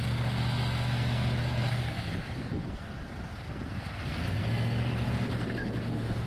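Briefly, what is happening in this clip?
Holden VS Commodore V8 doing a burnout: the engine is held at steady high revs in three long stretches, easing off between them, with the rear tyres spinning and squealing.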